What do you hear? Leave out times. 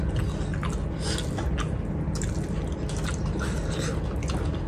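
Close-miked eating sounds: chewing with small wet mouth clicks and smacks, coming irregularly, over a steady low hum.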